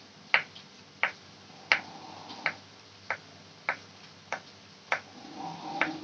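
Kitchen knife slicing a sausage into rounds on a wooden cutting board: a sharp tap each time the blade goes through and hits the board, about ten cuts at roughly one and a half a second. A short soft scraping sound near the end.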